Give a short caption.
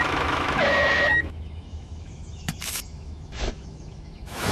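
Diesel tractor engine running.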